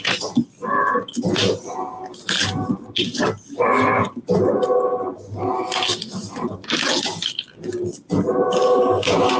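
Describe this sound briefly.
Reflective heat transfer vinyl being weeded with a hook tool and peeled off its carrier sheet, with irregular crackles, scratches and peeling sounds.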